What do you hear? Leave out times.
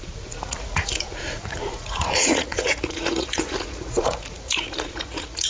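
Close-miked chewing and biting of fufu and vegetable soup with chicken, full of irregular sharp wet mouth clicks.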